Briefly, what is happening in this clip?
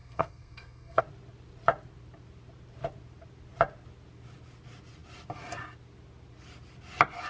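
Chef's knife chopping on a wooden cutting board.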